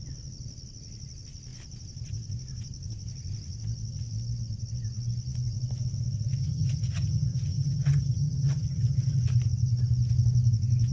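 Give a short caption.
Steady high buzzing of insects in the field, with scattered dry clicks and crackles of corn husks being stripped by hand.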